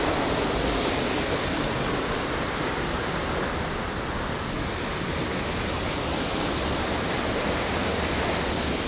玉門關, 埔里鎮成功里, Nantou County - Stream sound
Stream sound
Binaural recordings
Sony PCM D100+ Soundman OKM II